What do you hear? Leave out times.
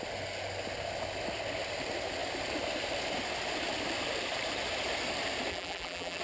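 Fountain water splashing as it spills over the rim of a raised stone basin into the pool below: a steady rush that grows gradually louder.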